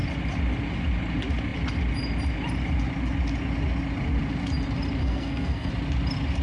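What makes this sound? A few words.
cowbell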